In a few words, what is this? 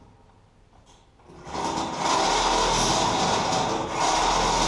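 angle grinder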